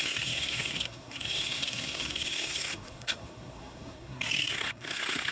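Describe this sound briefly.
White oak saxophone mouthpiece being shaped by hand: a run of short scraping rubs against the wood.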